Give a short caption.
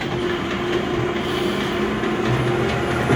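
Konica Minolta bizhub colour copier running an enlarged copy job: a steady mechanical whir of scanning and printing.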